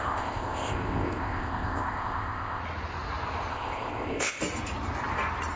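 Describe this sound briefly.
Chainsaw on a chainsaw mill running steadily at low revs.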